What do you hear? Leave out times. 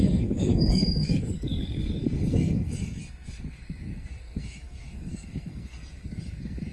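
Grassland sparrow (tico-tico-do-campo) singing.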